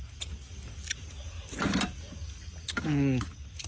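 Metal spoons clicking against plates as two people eat, with mouth and eating noises. A short hummed "mm" about three seconds in. A steady low hum runs underneath.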